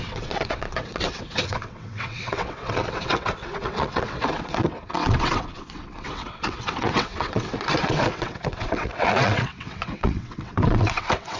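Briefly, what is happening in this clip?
Hands unpacking and handling packaging and RC car parts: irregular knocks, clicks and rustling.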